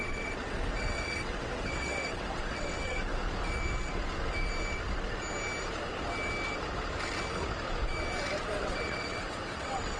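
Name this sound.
reversing alarm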